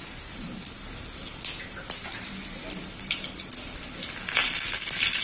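Dried red chillies and dal sizzling in hot oil in a frying pan, a steady hiss with scattered crackling pops, as a tempering is fried. The sizzle grows louder about four seconds in.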